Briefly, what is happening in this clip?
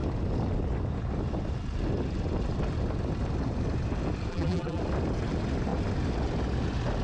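Vintage Ford Major tractor engine running steadily, a continuous low rumble.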